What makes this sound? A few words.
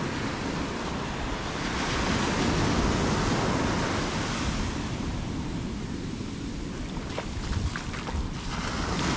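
ocean waves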